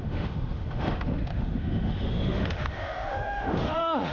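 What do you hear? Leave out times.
Heavy wind buffeting on a helmet-mounted camera's microphone over the hiss of skis sliding on snow.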